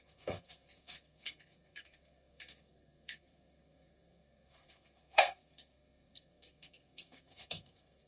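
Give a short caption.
Irregular metallic clinks and clanks of hand tools and loose parts on a Terex 860 backhoe loader's gearbox housing as it is taken apart.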